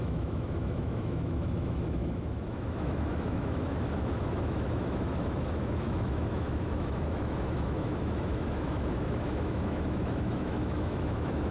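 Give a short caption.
A 1947 Ford driving at steady road speed.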